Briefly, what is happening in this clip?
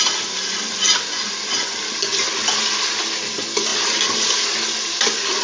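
Beef curry sizzling in oil in a pressure cooker pot while a metal ladle stirs and scrapes it during the bhuna (frying) stage.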